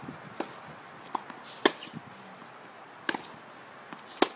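Tennis balls struck with rackets and bouncing on a hard court: a series of sharp pops, the loudest about two seconds in and again near the end.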